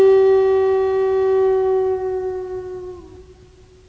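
A single long note on a Native American flute, held steady and then fading out about three seconds in with a slight droop in pitch.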